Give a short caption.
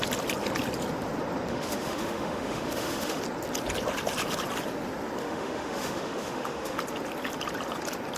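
Seawater washing and trickling among shoreline rocks in a steady rush, with scattered small splashes and plastic crinkles as fruit is rinsed in seawater from a plastic zip bag.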